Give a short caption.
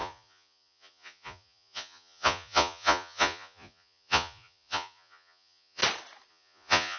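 Repeated sharp chopping blows on wood, struck in quick runs of a few blows with short pauses between.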